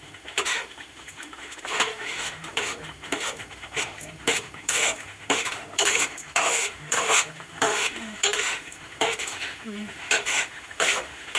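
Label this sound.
spatula and pan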